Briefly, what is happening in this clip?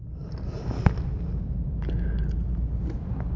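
Close-up chewing of a crispy fried chicken tender.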